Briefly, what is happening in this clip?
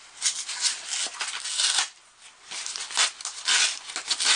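Cardboard DVD mailer being torn open by hand: short scratchy scrapes and rustles of cardboard.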